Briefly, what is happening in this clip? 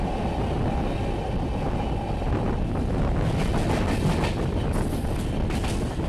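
LHB passenger coach running through a station at speed, heard through an open coach window: a loud, steady rumble with wheels clattering over rail joints.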